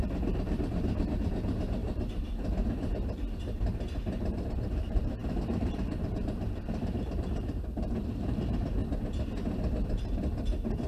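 Steel roller coaster train climbing its chain lift hill: a steady low mechanical rumble from the lift chain and the cars on the track.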